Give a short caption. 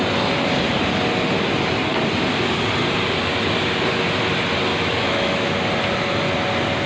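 Compressed air jetting from a blow gun through a dirty refrigeration condenser coil, a loud steady hiss as it blasts dust out of the fins. A faint steady hum of machinery runs underneath.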